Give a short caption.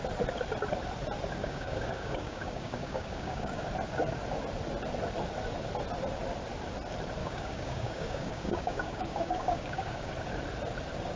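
A scuba diver breathing through a regulator, heard underwater through the camera housing.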